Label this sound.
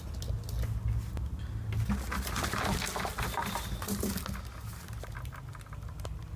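pencil writing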